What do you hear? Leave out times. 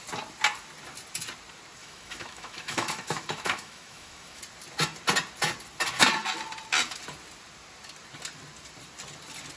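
Irregular metallic clanks and knocks, some ringing briefly, as the metal rear roller of a Swardman reel mower is lifted and worked out of its frame.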